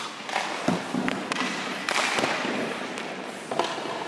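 Ice skate blades scraping across the rink ice, with a few sharp knocks of hockey stick and puck, about a second in and again near the end.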